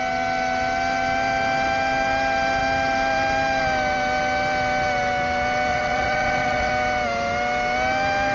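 Four BetaFPV 2004 3000kV brushless motors on a 4S FPV quadcopter spinning 4-inch three-blade props: a steady whine from the onboard camera. The pitch dips slightly about seven seconds in, then drops and wavers near the end.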